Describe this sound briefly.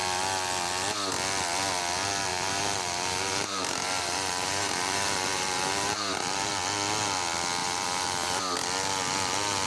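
Large two-stroke chainsaw ripping lengthwise through a meranti log at full throttle.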